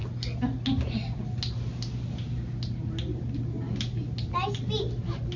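Light, sharp taps and clicks, roughly two a second and unevenly spaced, from a child tapping along the ribs of a skeleton costume, with quiet children's voices behind.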